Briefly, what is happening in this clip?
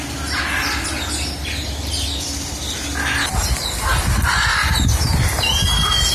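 Scattered animal calls.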